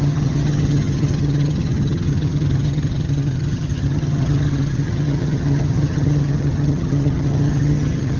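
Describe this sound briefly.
Kawasaki Brute Force 750 quad's V-twin engine running while the ATV is ridden, its revs rising and falling over and over as the throttle works.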